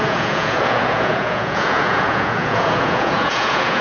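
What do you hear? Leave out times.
Ice hockey game in a rink: steady noise of skates and play on the ice.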